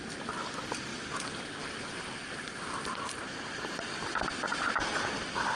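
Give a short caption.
Steady wash of sea surf on the rocks.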